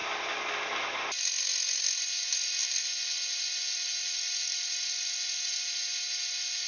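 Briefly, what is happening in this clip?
A hole saw in a drill press cuts through a stainless steel exhaust manifold tube: a steady, high grinding hiss over the press's motor hum.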